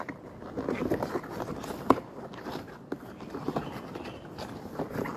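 Handling noise of a Soviet PBF gas mask's rubber facepiece being pried and stretched to work the EO-19E filter out: scattered clicks, rubs and rustles, with one sharper click about halfway through.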